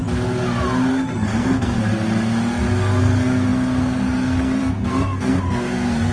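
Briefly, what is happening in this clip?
Demolition derby engines, a beat-up minivan and pickup truck, revving hard as they shove against each other, the pitch rising and falling again and again.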